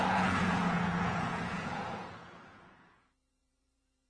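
A motor vehicle passing by, a rushing noise with a low hum that is loudest at the start and fades away, ending about three seconds in.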